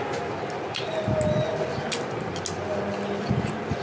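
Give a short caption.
Metal spoon clinking and scraping against a serving tray while scooping up quail eggs, in scattered sharp clicks with a couple of longer scrapes.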